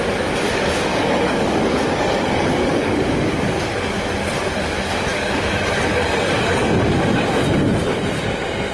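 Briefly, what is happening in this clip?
Container freight train wagons rolling steadily past on the rails, a continuous loud run of wheel and wagon noise with a thin high ringing tone riding on it.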